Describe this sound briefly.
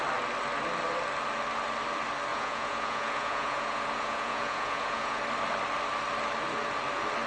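A steady mechanical drone, like a small motor or engine running, with a few constant tones in it and no change in level.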